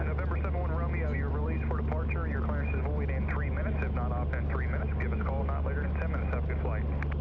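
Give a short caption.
Cessna 182's piston engine and propeller running steadily at taxi power, heard inside the cabin.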